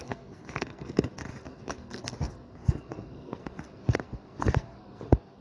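Irregular taps and knocks, with a few louder thumps near the end, from someone walking on a hard floor while carrying a handheld camera.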